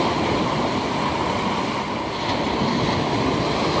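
Sea surf breaking and foaming over a chalk-boulder beach in a steady rush.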